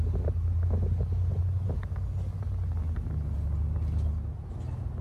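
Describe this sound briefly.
A vehicle driving slowly, its engine and road rumble heard from inside the cabin.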